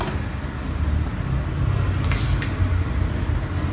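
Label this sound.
ladle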